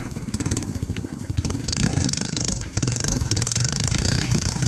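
A small ATV engine running, with a steady hiss of wind on the microphone.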